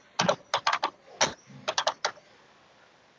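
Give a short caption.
Typing on a computer keyboard: a quick, uneven run of about a dozen key clicks.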